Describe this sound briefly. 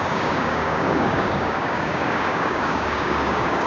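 Road traffic noise heard from the seafront, steady throughout.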